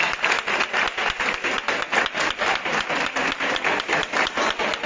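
Crowd clapping in a quick, steady rhythm.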